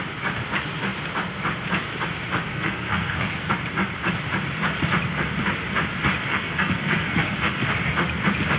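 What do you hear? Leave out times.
Caledonian Railway 0-6-0 steam locomotive No.828 working a train, its exhaust chuffing in an even rhythm that grows steadily louder as it draws near.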